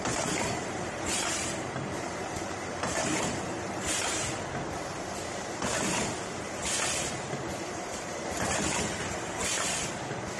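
Paper clamshell container forming machine running: its press strokes in pairs about a second apart, each a clack with a burst of hiss, the pair repeating roughly every three seconds over a steady mechanical hum.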